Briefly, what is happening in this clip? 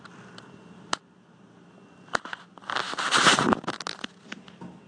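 Handling noise from a handheld camera or phone: rustling and scraping against the microphone in several short bursts.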